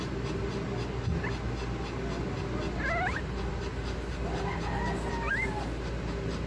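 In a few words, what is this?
dog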